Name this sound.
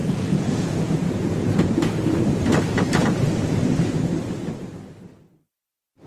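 sound effects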